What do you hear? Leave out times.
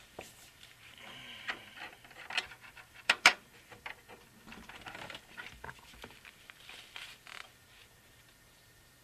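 Scattered clicks, taps and rustling of someone moving about and handling things close to the microphone.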